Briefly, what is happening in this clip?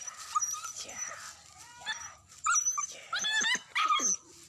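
A young hunting dog in training whining in high, wavering cries.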